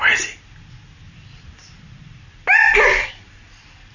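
A toddler's short wordless vocal sounds: a brief breathy huff just after the start, then a louder, high-pitched exclamation a little under three seconds in.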